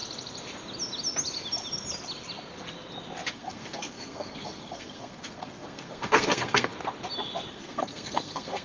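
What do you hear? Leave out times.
Chickens clucking around a coop, with small birds chirping and scattered rustling and handling noises.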